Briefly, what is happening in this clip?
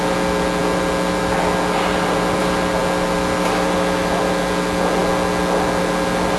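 Steady electrical mains hum from the audio feed: a constant buzz made of several steady tones, with a few faint brief noises now and then.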